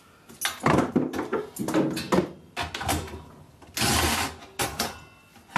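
Clatter of metal tools and parts being handled on a lawnmower engine as the recoil starter is unbolted: a run of separate knocks and clicks, with one short, harsher burst about three and a half seconds in.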